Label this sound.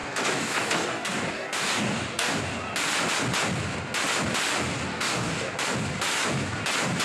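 firecrackers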